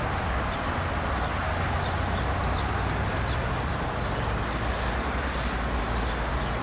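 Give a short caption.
Beech C90A King Air's twin Pratt & Whitney PT6A turboprops running at taxi power, heard from afar as a steady engine noise.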